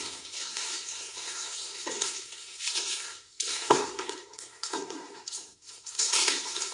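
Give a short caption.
Crinkling and rustling of a perfume gift box being unwrapped and opened by hand: irregular crackles of wrapping and cardboard, with scattered sharp clicks and taps as the box is handled.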